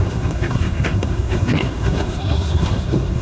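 A dog panting faintly, with one sharp thump of a football about halfway through.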